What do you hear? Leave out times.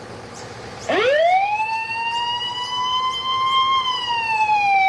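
Mercedes-Benz Atego fire truck's siren demonstrated over its idling diesel engine.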